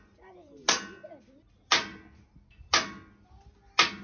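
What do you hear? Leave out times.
Hammer striking steel parts of a fabricated excavator-crane frame.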